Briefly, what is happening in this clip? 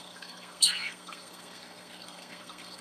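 Pet budgerigars chirping softly in their cage.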